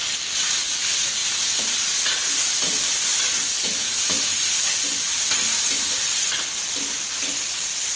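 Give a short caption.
Sliced raw chicken sizzling as it fries in a few tablespoons of hot oil in a large wok, under a steady hiss. A metal ladle repeatedly scrapes and knocks against the wok as the chicken is stirred.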